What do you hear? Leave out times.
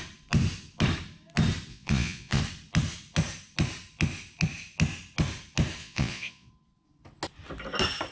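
Hammer blows on the yoke and bearing caps of a driveshaft universal joint.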